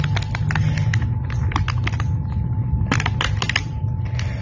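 Irregular light clicks and crinkles of a clear plastic food container and plastic food bags being handled, loudest a little after the middle, over a low steady hum.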